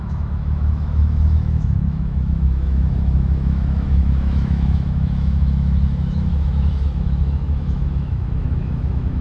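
Diesel locomotive engine giving a low, steady rumble.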